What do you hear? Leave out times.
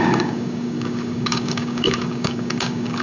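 Light, scattered plastic clicks and taps from a plastic Transformers toy car being handled.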